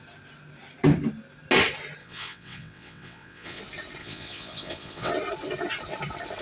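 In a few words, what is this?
frying oil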